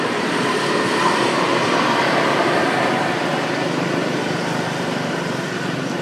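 Steady rushing outdoor background noise that swells for a few seconds and then eases off again.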